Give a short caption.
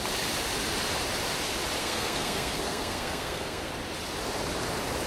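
Small surf breaking and washing up a sandy beach, a steady rush with wind on the microphone.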